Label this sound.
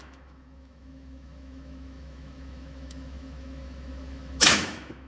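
pistol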